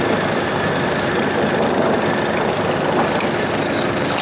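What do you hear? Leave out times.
Small Evinrude outboard motor idling steadily.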